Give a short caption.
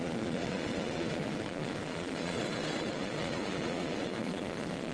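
Freight train of hopper wagons rolling past close by, a loud steady rumble of wheels on rails that gradually fades as it moves away.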